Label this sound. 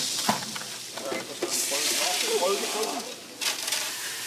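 pouring sand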